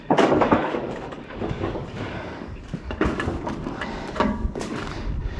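Metal scraping and clanking as an engine and transmission hanging by chain from an engine hoist are shifted onto a trailer. It starts suddenly just under half a second in, followed by further uneven scrapes and knocks.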